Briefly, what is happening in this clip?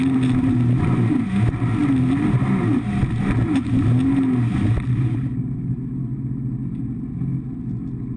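Sea-Doo personal watercraft engine running hard, its pitch rising and falling with the throttle as the craft crosses waves, over a rush of water.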